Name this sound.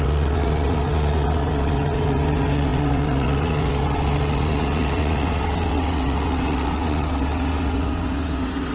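diesel engine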